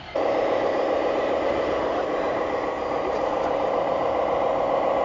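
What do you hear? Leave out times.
Radio-controlled scale Komatsu wheel loader working a dirt pile.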